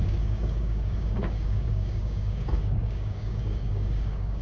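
Steady low drone of a sportfishing boat's engines running, with wind and water rushing.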